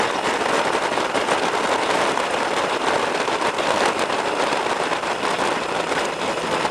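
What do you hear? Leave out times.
Motorcycle riding at road speed: a steady rush of wind and road noise.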